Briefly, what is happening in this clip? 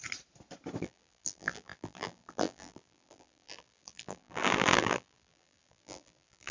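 Small dog play-biting and chewing at a person's hand, with soft scuffling against a satin bedspread: scattered short chewing and rustling noises and a few longer noisy bursts, quiet in between.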